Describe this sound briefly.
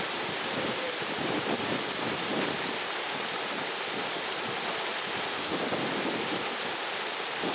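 Wind buffeting the microphone over the steady rush of breaking white water.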